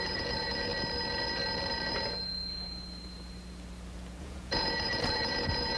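Telephone bell ringing twice, each ring about two and a half seconds long with a pause of about the same length between, the bell tone lingering briefly after each ring stops.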